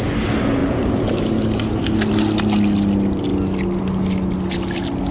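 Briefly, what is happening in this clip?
Wind buffeting the microphone, with light splashes and clicks as a hooked fish is reeled in through shallow water over rocks.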